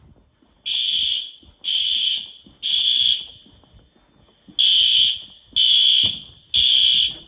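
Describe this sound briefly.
System Sensor SpectrAlert Advance fire alarm horns sounding the temporal-three evacuation pattern.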